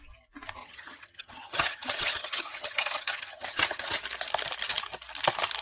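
Rustling and crinkling of a Glico Pretz snack packet, loud and continuous from about one and a half seconds in. Before that there is faint crunching of a breadstick being chewed.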